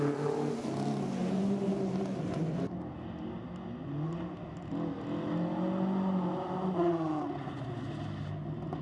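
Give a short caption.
BMW 2002 rally car's four-cylinder engine revving hard as it is driven round a tight course, its pitch repeatedly climbing and dropping with gear changes and lifts off the throttle.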